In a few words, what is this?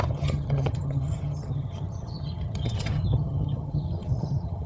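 bird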